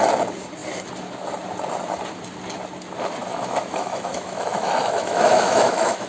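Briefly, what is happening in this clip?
Plastic toy police jeep rolled back and forth by hand on a rough concrete floor.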